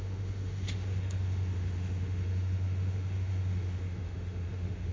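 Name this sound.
truck engine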